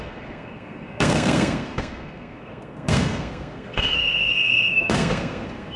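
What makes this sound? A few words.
fireworks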